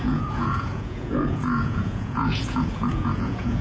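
A man speaking in a low voice in short phrases with pauses.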